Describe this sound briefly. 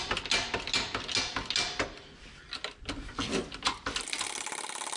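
Hydraulic bottle jack being set under a tractor and worked with its steel handle. First come scattered metal clicks and knocks.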